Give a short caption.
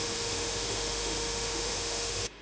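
Grinding wheel of a CNC tool grinder grinding a flute of a steel hob cutter: a steady hiss with a constant hum.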